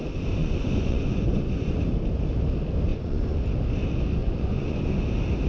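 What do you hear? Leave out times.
Wind buffeting a GoPro Hero 4's microphone on a bicycle coasting downhill at speed: a steady, loud low rushing, with a faint steady high hum above it.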